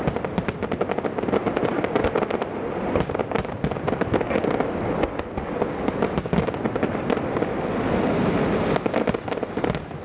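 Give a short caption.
Aerial fireworks display: a dense, continuous barrage of shell bursts with many sharp bangs and crackling.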